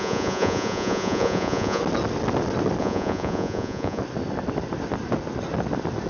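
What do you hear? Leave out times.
Drilling rig floor machinery running steadily and loudly.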